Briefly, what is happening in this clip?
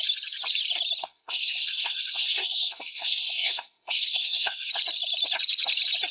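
Young black storks begging on the nest.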